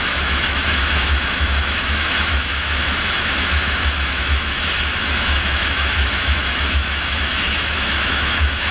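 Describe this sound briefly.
Steady driving noise of a car at road speed, heard inside the cabin: a low, fluttering drone of engine and road, with a broad tyre and wind hiss over it.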